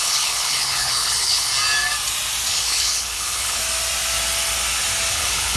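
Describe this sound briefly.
Small corded angle grinder with its disc pressed on a wheel rim, grinding down the weld that closes a crack in the rim.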